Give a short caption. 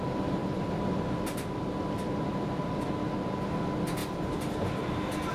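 Inside a 1994 TMC RTS bus under way: its Detroit Diesel Series 50 engine and Allison transmission drone steadily, with a steady high whine.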